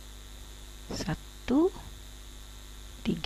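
Only a few short murmured and whispered vocal sounds, one rising in pitch, over a steady low electrical hum.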